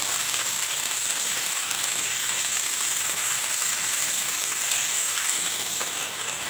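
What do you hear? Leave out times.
Water jetting from a garden hose and spattering on leaves and ground.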